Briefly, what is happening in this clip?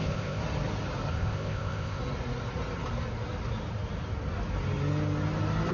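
Can-Am Maverick's Rotax V-twin engine under hard driving.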